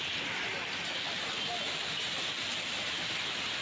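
Heavy rain pouring down and splashing on a flooded street and rooftops, a steady, dense hiss.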